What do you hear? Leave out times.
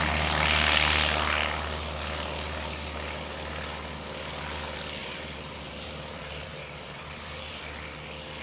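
Cessna 152's four-cylinder Lycoming engine and propeller on takeoff.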